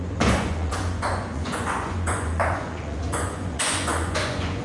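Table tennis rally: the ball's sharp pocks off the paddles and the table, about two a second, over a steady low hum.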